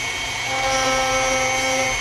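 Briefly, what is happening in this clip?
Dremel rotary tool with a small cutoff wheel running at high speed, with a steady high whine, cutting lengthwise into a transponder's epoxy along its wires to expose them.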